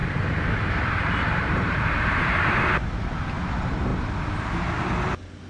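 Motor scooter riding along a road: the engine runs steadily under a loud rush of wind and road noise. About five seconds in it cuts off sharply, leaving a much quieter steady hum.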